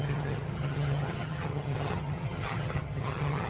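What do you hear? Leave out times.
Double-stack intermodal well cars rolling past: steel wheels on the rails make a steady heavy rumble with irregular clacks.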